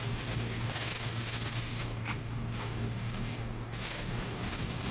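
Footsteps and the handling rustle of a handheld camera being carried, with a few soft knocks, over a steady low hum.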